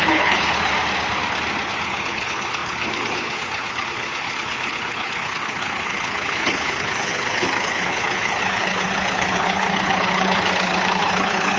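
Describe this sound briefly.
Massey Ferguson 385 tractor's four-cylinder diesel engine running under load as it pulls a tine cultivator through soil. It swells and fades in loudness as the tractor passes close by and moves off.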